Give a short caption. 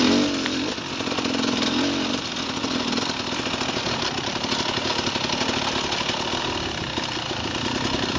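Dirt bike engine running at low to middle revs while riding a rough trail, the throttle opened and eased off so the revs dip and pick up again several times.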